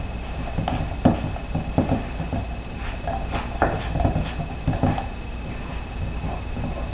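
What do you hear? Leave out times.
Wooden spoon stirring a stiff flour dough in a stainless steel mixing bowl: irregular scraping and soft knocks of the spoon against the bowl.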